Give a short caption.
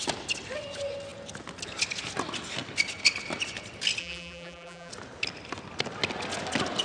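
A tennis rally on a hard court.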